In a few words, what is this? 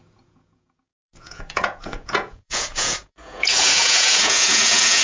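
toilet flush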